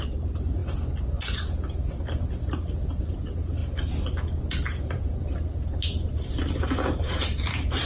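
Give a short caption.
A person biting kernels off a cob of boiled corn and chewing them, with short irregular clicks and crunches.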